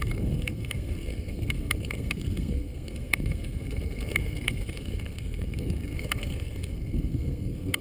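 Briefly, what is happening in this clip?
Wind buffeting the microphone of a moving action camera, a steady low rumble with frequent small clicks and rattles as the camera jostles along a rough dirt trail.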